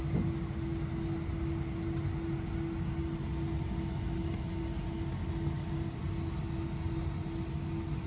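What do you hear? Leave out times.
Cabin noise inside an Airbus A319-100 taxiing on idle engines: a steady hum at one pitch over a low rumble.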